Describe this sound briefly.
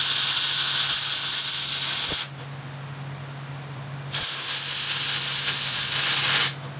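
MIG welding arc on steel tubing, a harsh crackling hiss in two welds.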